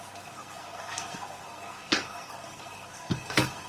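Plastic DVD and Blu-ray cases being handled and set down: three short clicks and knocks, two close together near the end, over a faint steady hiss of room noise.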